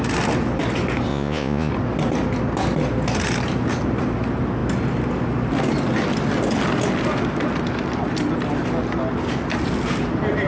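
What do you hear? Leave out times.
Outdoor football practice field ambience.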